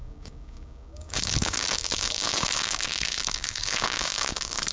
Stretching a piece of plastic
Stretch, Hands, Plastic